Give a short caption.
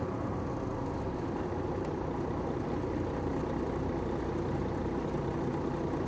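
Detroit Diesel Series 60 diesel engine of an MCI D4000 coach bus running on the road, heard from inside the bus.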